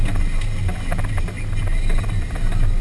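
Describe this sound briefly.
Off-road vehicle driving slowly over a rough dirt and rock track, heard from inside the cabin: a steady low engine drone with frequent knocks and rattles from the bumpy ground.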